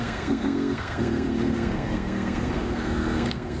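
Motorcycle engine running steadily under way, with a brief change in the engine note about half a second in. Near the end the engine sound fades under a rush of wind on the microphone.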